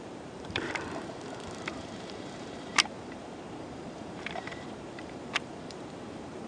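A handful of short, sharp clicks and ticks at irregular intervals, the loudest about two and a half seconds in, over a faint steady hiss.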